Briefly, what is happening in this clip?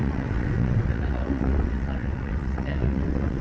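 Keio Line commuter train running, heard from the front of the train: a loud, steady rumble of wheels on rail and running gear.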